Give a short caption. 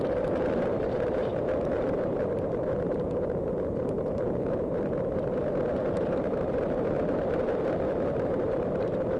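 Parkzone Radian's electric motor and folding propeller droning steadily, with air rushing past, heard through a small camera mounted on the model glider's fuselage.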